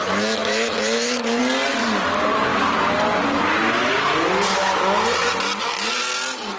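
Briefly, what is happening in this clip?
Nissan 240SX drift car sliding sideways under power, its tyres squealing continuously. The engine revs up and down, with a few brief dips in its note.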